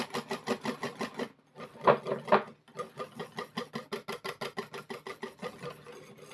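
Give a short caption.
Wire balloon whisk beating crêpe batter in a ceramic bowl, its wires clicking and swishing against the bowl in a fast, even rhythm.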